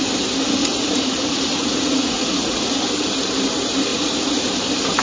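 Steady fan-like hiss with a low hum, as from a kitchen fan running, and one light click about half a second in.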